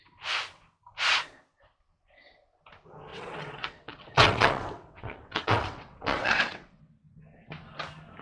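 A door being opened and shut, with a series of knocks and thumps. The loudest thump comes about four and a half seconds in.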